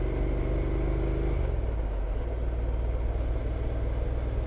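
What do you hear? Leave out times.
Honda NC750X parallel-twin engine heard from on the bike as it accelerates.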